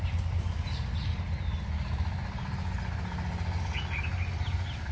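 A few short bird chirps, about a second in and again near four seconds, over a steady low rumble.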